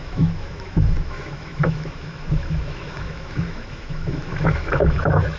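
Sea kayak paddle blades dipping and splashing in the water, several strokes, with water lapping and a low wind rumble on the deck-mounted camera; a quick run of splashes about four and a half seconds in is the loudest.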